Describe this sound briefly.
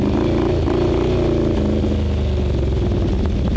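Can-Am Outlander XMR ATV's V-twin engine running at steady revs.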